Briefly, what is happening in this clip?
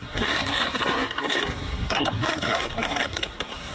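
Ice cubes dropped into a tall drinking glass, clinking repeatedly against the glass and each other.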